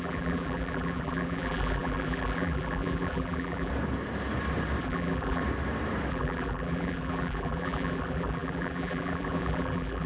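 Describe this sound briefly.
Electric intercity train running steadily, heard from the driver's cab: continuous rumble and rail noise with a faint steady whine.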